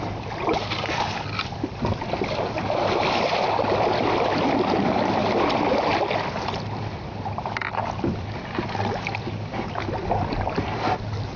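Open canoe moving along a fast river, with small splashes and clicks of water and paddle against the hull. Midway there is a louder stretch of rustling and swishing as the bow pushes through tall reeds, and a sharp knock comes about two-thirds of the way through.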